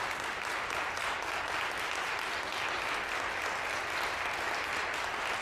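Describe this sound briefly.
Audience applauding.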